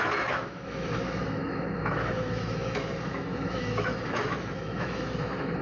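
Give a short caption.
JCB 220 excavator's hydraulic breaker hammering rock: a steady rapid pounding over the excavator's running engine.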